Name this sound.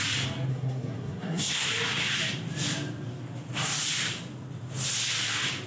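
broom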